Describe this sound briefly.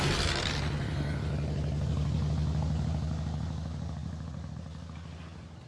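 Canvas-covered army truck's engine running as it passes close by and drives off.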